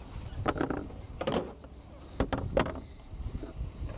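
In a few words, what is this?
horn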